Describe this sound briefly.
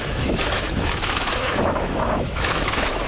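Wind buffeting the action camera's microphone with a steady low rumble, over mountain bike tyres rolling on packed dirt and short rattles and knocks from the bike over bumps.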